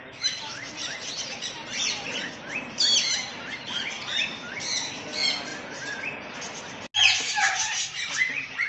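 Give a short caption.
A flock of many small birds in an aviary chirping and calling at once, a dense chorus of short high calls.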